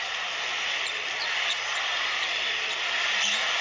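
Basketball arena crowd noise, steady and growing slightly louder, with a basketball being dribbled on the hardwood court.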